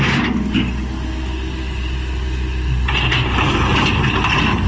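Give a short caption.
Komatsu PC160LC hydraulic excavator running steadily while its bucket scrapes and shoves loose riprap stones, the rocks grinding and clattering in several spells over the engine's hum.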